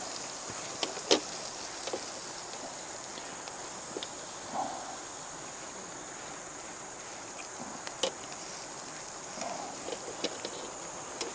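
Steady high-pitched drone of an insect chorus, with scattered small crackles and clicks from the little wood fire burning in a camp stove.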